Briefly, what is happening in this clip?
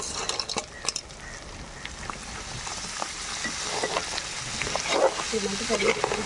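Crab pieces frying in oil and masala in a pan, sizzling while being stirred with a metal slotted spatula, with short scrapes of the spatula against the pan. The sizzling grows gradually louder.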